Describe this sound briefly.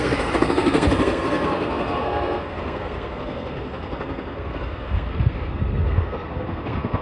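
Passenger train horn sounding as the train's cars pass close by.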